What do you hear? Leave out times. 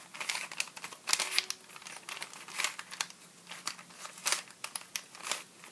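Plastic layers of a handmade 3x3x5 cuboid twisty puzzle being turned by hand: quick, irregular runs of clicks and clacks as the layers snap round.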